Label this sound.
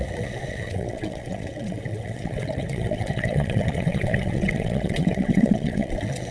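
water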